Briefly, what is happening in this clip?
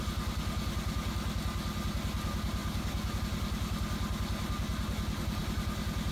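Vertical sawmill band saw running steadily as planks of albasia wood are fed through the blade.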